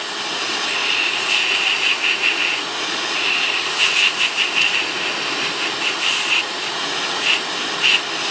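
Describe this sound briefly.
Hot air rework station nozzle blowing at high airflow (80%) onto a phone motherboard's metal shield: a steady rushing hiss whose tone sweeps as the nozzle is moved around the shield.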